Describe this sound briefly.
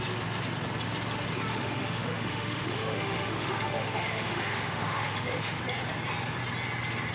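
A road vehicle's engine running steadily with a low hum under traffic and road noise while riding along a street.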